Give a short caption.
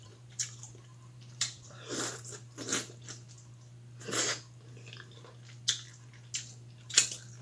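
Close-miked eating sounds: chewing, lip smacks and small irregular clicks as boiled shrimp and mussels are picked apart by hand from their shells.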